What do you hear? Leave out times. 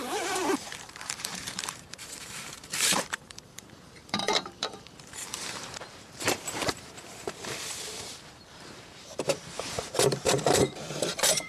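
Metal clicks, clinks and knocks of a portable folding camping gas stove being taken out of its case and set up: metal pot-support arms swung out and a gas cartridge fitted.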